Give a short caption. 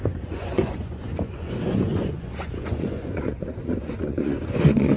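Fabric seat cover rustling and scraping in irregular strokes as it is pulled and worked down over a truck's rear seat back, a tight fit.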